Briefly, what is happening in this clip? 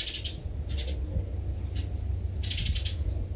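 Songbirds calling in short bursts of fast, chattering chirps.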